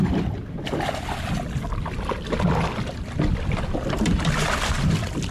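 Water sloshing and trickling around a small fishing boat, with scattered knocks and clicks.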